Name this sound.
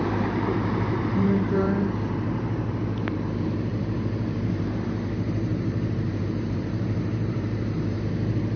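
jet airliner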